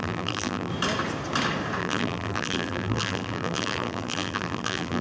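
Sharp taps repeating at an even pace, about three a second, from footsteps on a hard tennis court.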